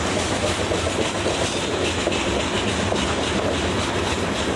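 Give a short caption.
Freight train of covered hopper cars rolling past close by.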